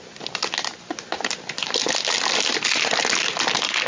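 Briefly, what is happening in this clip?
Thin clear plastic bag crinkling and tearing as hands unwrap a hard plastic toy part from it.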